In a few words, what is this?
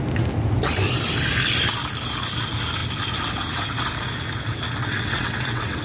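steam wand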